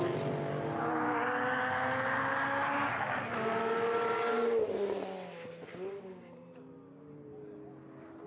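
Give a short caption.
Cars being driven hard on a race circuit.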